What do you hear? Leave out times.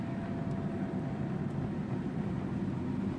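Road noise inside a moving car's cabin.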